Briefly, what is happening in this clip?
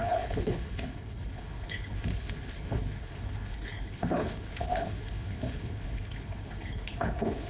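Hot oil sizzling steadily in a frying pan as fried dried anchovies are lifted out with a wooden spoon. The spoon knocks and scrapes against the pan and bowl about a dozen times, some knocks with a short ringing note.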